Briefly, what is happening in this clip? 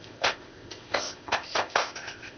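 Stainless steel chopsticks clicking and scraping against ceramic plates and bowls as food is picked up, in many short, irregular clinks, with chewing in between.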